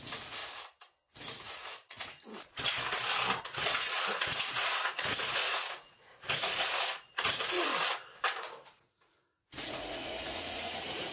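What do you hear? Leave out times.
Loud, irregular bursts of noise.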